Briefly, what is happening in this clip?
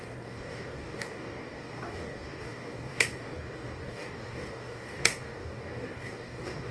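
Scissors snipping through wool cloth as a strip is hand-cut: one faint snip.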